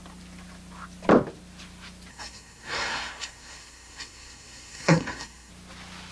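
Two sharp thuds, about four seconds apart, with a short rustle between them, over a low steady hum.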